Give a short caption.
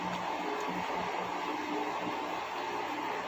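Electric fan running, a steady even whir with a hiss.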